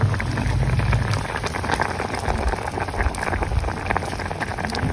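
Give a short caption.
A pot of liquid bubbling at a steady boil.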